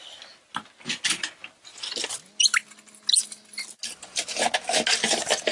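Toy packaging being handled: scattered clicks, crinkles and rustles of cardboard and plastic as a toy set is worked out of its box. A short steady hum sounds in the middle, with a couple of high squeaks over it, and the rustling gets denser near the end.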